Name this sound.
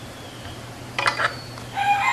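animal call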